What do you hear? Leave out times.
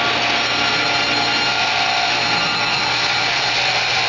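Table saw running and ripping a 3/4-inch hardwood board, which is fed through the blade with push blocks.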